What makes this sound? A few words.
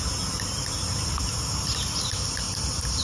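insects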